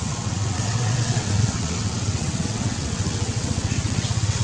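A motor vehicle's engine running nearby: a loud, low, steady rumble.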